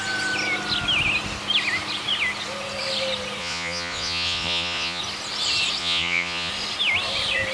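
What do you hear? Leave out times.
Several birds chirping and trilling over a faint outdoor hush.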